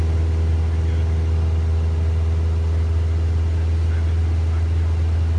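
Single-engine light airplane's piston engine and propeller droning steadily, heard inside the cockpit.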